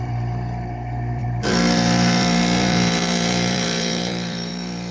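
Electric saw-blade sharpener's motor running with a steady hum; about one and a half seconds in, its grinding wheel bites into a carbide tooth of a circular saw blade with a harsh grinding sound that fades away near the end, leaving the hum.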